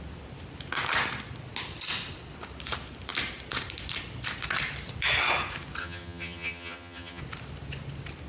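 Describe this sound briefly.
Blue slime being peeled out of a plastic mould and stretched and folded by hand, with sticky crackling and popping.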